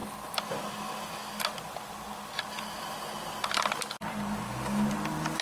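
Sharp isolated clicks and ticks over a steady low hum, with a cluster of clicks about three and a half seconds in. After a sudden break, a low engine note briefly rises and falls in pitch.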